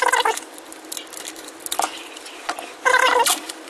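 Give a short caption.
Small metal parts of an old hand drill handled and worked by hand: light clicks and several short, squeaky scraping sounds at irregular intervals.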